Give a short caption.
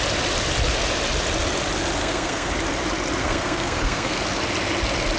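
Wind buffeting a phone's microphone: a steady rushing noise with gusts of low rumble.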